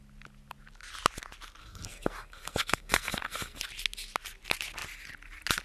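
Wet ground spinach and masala paste sizzling and spluttering in hot mustard oil in a kadhai: a hiss with many sharp, irregular crackles and pops, starting about a second in.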